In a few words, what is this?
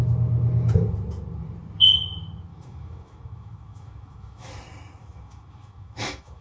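machine hum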